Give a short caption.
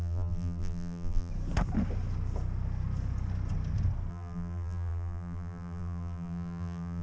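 Yamaha outboard motor running steadily at low trolling speed, a low even rumble heard from inside the boat's enclosed cabin.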